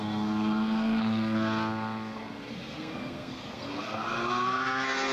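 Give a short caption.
Desert Aircraft DA-120 twin-cylinder two-stroke petrol engine with canister mufflers and a 28x12 propeller, flying a large RC Extra 300 through aerobatics. The engine note falls and quietens as the throttle is cut.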